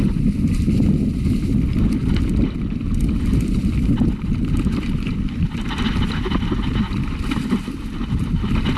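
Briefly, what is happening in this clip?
Mountain bike descending a rough dirt and grass trail: tyres rumbling and the bike rattling and knocking over the bumps, with heavy low buffeting on the handlebar camera's microphone.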